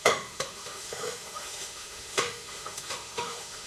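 Onions and garlic sizzling in a stainless-steel pot as a spoon stirs them, with the spoon scraping and knocking against the pot several times. The loudest knock comes about a quarter second in.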